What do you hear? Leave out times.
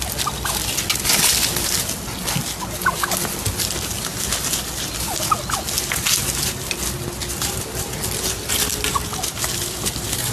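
A flock of wild turkeys feeding on seed: quiet, scattered taps of beaks pecking at the ground and leaf litter, with a few soft, short turkey calls between them.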